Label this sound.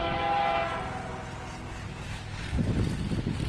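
train horn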